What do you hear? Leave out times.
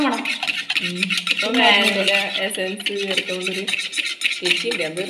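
Wire whisk beating eggs by hand in a plastic mixing bowl, a fast run of clicking and slapping as the wires hit the bowl. A voice is heard over it now and then.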